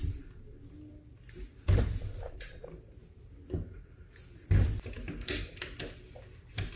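Pliers clicking and knocking against electrical wires and metal conduit at a junction box: a series of sharp knocks and clicks, the loudest about two seconds in and twice close together near five seconds.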